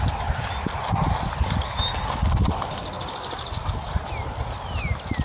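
Hoofbeats of a ridden young quarter-type gelding cantering on grass and dirt around a barrel: irregular dull thuds, loudest about two seconds in and coming quicker near the end.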